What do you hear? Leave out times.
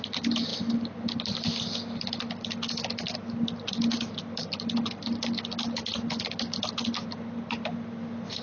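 Typing on a computer keyboard.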